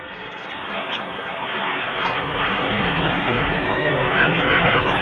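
Steady wash of sea surf, swelling over the first couple of seconds, with faint short bird calls through it.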